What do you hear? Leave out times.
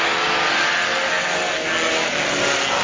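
A pack of Pro 4 compact pickup race trucks racing around a dirt oval, several engine notes overlapping and holding at a steady level.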